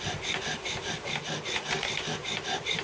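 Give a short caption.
Bow drill at work: a bow saws back and forth to spin a wooden spindle in a wooden hearth board.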